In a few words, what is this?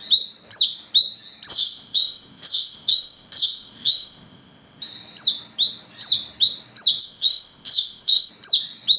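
sunbird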